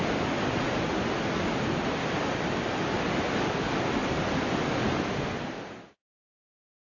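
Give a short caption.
Steady rushing of a mountain stream running in rapids over bedrock ledges.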